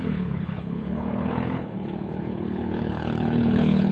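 A motor vehicle engine running close by, its pitch rising and falling as it revs, getting louder toward the end.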